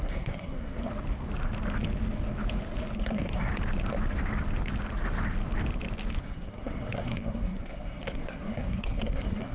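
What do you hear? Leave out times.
Mountain bike descending a rough, rocky dirt singletrack: dense rattling, clicking and knocking of the bike over stones and bumps, over tyre crunch on the dirt and a constant rumble of wind on the microphone.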